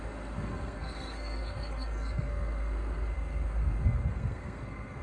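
New Holland Ford 7740 tractor's diesel engine running steadily under load while pulling a four-furrow plough, with a few brief low rumbles about three and a half seconds in.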